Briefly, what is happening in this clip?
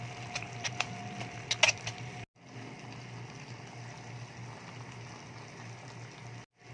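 Sardines in tomato sauce simmering in a nonstick frying pan, bubbling over a steady low hum.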